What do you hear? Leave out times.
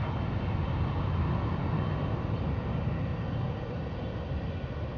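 Jet airliner's engines as the plane passes: a low rumble with a steady high whine on top.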